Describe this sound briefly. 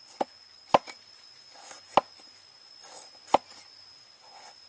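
Steel cleaver chopping fresh ginger on a wooden cutting board.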